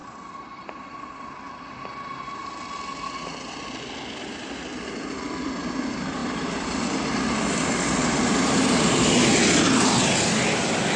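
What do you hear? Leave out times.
Peppercorn A1 three-cylinder Pacific steam locomotive Tornado approaching at speed and passing with its train.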